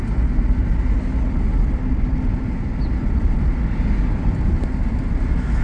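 Honda Civic four-cylinder engine running steadily under load in fourth gear, heard from inside the cabin over road noise, with a rod knock from a worn connecting-rod bearing.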